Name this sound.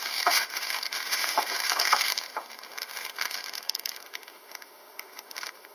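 plastic bag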